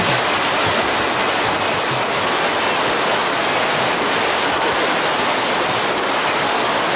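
Whitewater river rapids rushing over boulders: a steady, even wash of water noise.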